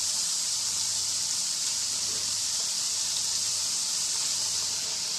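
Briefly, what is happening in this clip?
Freshly added raw potato slices deep-frying in hot oil: a steady high sizzle.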